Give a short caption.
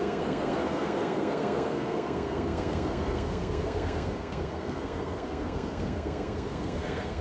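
New York City subway train running, heard from inside the car.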